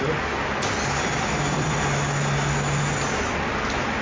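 Hand-held flavour mixer blender running in a jug of blueberry soft-serve mix: a steady motor hum with a high whine that stops about three and a half seconds in.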